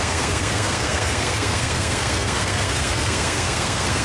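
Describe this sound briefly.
Wide waterfall cascading over a ledge into a river: a steady, even rush of falling water with a deep rumble underneath.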